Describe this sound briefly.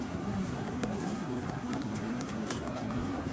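Steady engine and road noise of a moving bus, heard from inside the cabin, with a few light clicks from the bus body.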